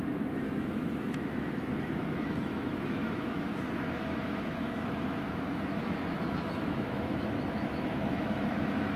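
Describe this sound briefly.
Boeing 757 jet engines running: a steady rumble with a faint steady whine.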